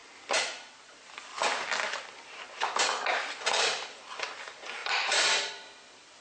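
A crosscut fence of aluminium extrusion and plywood being set down and settled onto a plastic bathroom scale: a string of knocks and clatters, the first about half a second in and the loudest near the end.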